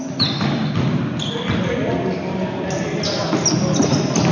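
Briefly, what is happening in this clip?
Basketball bouncing on a hardwood gym floor during play, with indistinct shouts and calls from players, all echoing in a large hall.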